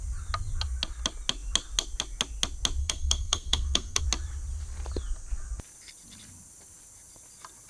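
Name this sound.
bamboo tapping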